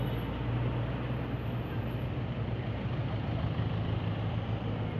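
A motor vehicle's engine running with a steady low hum, over the continuous noise of street traffic.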